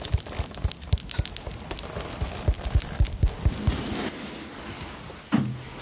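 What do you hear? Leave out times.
Hands rubbing hair pomade between the palms and working it close to the microphone: a steady stream of sticky, crackling rubbing.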